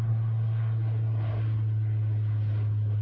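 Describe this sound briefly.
De Havilland Canada Dash 8 Q400 turboprop climbing overhead.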